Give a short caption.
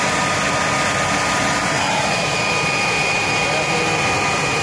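Advance Convertamatic floor scrubber's motor running with a steady whir.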